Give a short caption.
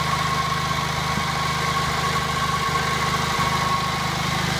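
J.A.P. Model 55 engine of a generator set running steadily at an even speed, with a steady high-pitched whine alongside.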